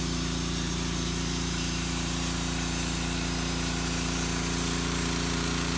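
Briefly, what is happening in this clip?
A pump draining the swimming pool runs with a steady low drone.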